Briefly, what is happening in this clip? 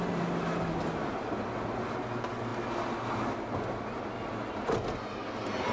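Lamborghini Gallardo's V10 heard from inside the cabin.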